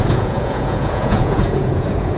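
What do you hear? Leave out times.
A train running on the rails: a steady low rumble with irregular clicks and clacks of the wheels over the track.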